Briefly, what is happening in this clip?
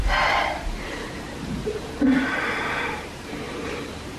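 A woman breathing hard with exertion while pressing a heavy kettlebell overhead.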